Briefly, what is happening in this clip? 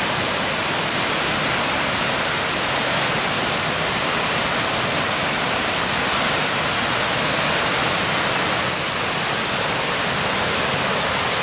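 Whitewater river rapids rushing, a loud, steady roar of water.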